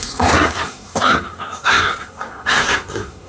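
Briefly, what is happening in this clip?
Doberman pinscher making short, irregular dog sounds while jumping and grabbing at a toy in play.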